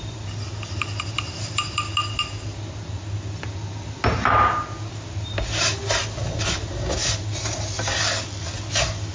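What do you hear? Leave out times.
Nylon slotted spatula scraping and stirring dry semolina around a non-stick frying pan as it roasts, a long run of quick rasping strokes.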